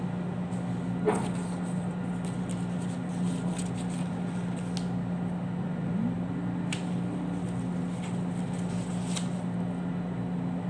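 Steady low hum of a running appliance motor, with a brief rising tone joining it about five and a half seconds in. A few light clicks and a knock about a second in.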